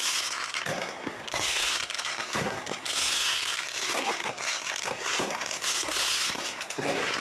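Consumer aerial fireworks going off: a dense run of sharp bangs and pops over a steady crackling hiss.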